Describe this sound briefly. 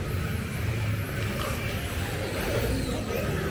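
Electric RC drift cars running on a carpet track, their motors whining up and down in pitch as they are throttled through the turns, over a steady low rumble.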